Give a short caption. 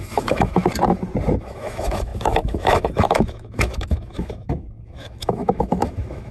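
Irregular scraping, rubbing and clicking of hands and a screwdriver working at the plastic recirculation-door actuator and HVAC housing under a truck's dashboard. There are quieter gaps in between.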